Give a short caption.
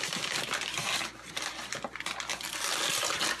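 Crinkling and rustling of a sugar bag being handled as white sugar is scooped out.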